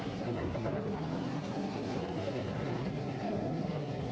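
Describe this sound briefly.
Force 4 to 5 wind buffeting the microphone in a steady low rumble, with surf breaking on the beach under it.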